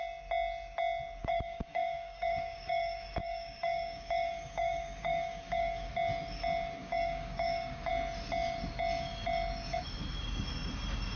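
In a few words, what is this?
diesel railcar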